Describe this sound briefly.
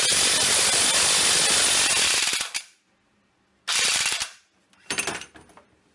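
Impact wrench hammering a puller bolt into the primary drive clutch to press it off the crankshaft.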